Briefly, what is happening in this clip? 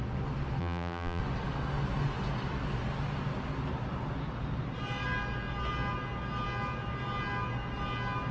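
Steady low city hum.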